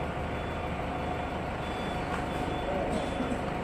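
A vehicle's reversing beeper sounding faint, short high beeps over a steady low hum.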